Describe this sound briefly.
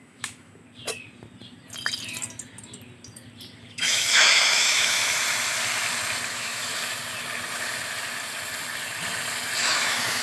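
Turmeric-rubbed fish pieces going into hot mustard oil in a karahi.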